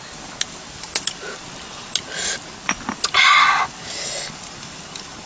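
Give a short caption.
Pestle pounding chilies in a stone mortar.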